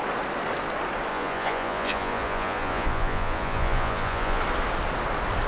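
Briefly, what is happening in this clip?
Steady rushing of a mountain river.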